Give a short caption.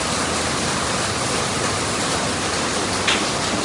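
A steady, even hiss, like heavy rain or rushing air.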